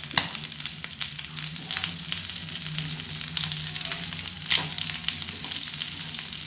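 Mutton pieces sizzling and crackling in butter in a non-stick frying pan, with a few sharp clicks as metal tongs turn the pieces over.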